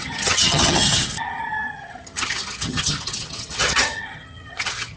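Plastic packets of frozen squid balls and kikiam rustling as they are handled and emptied, the pieces tumbling into the air fryer basket in a burst near the start and in smaller rattles later. A few short pitched calls sound in the background.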